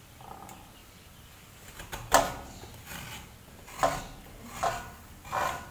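Coconut flesh being scraped with a serrated hand grater over a steel bowl: about five short scraping strokes in the second half, spaced unevenly.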